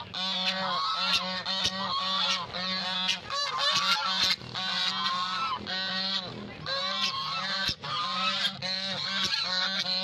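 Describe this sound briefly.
Domestic white geese honking without a break, many short calls overlapping, over a steady low hum.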